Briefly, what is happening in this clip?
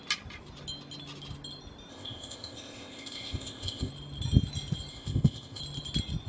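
Hanging glass wind chimes tinkling, with many small clinks over a steady high ringing. Occasional low knocks and rubs come from a terracotta pot being handled on the table.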